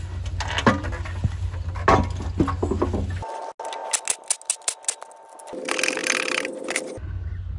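Metal tools handled with light clicks and one sharp knock about two seconds in. Then a cordless drill spins a socket on a long extension, backing out the side-cover bolts of a Predator 212 engine: two short runs of steady motor whine, the second lower-pitched.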